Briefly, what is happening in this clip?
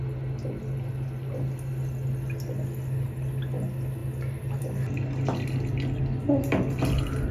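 Water dripping and splashing in a bathtub over a steady low hum.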